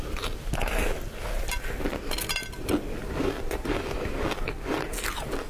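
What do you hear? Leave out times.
Biting and chewing a frozen block of shaved ice topped with matcha powder.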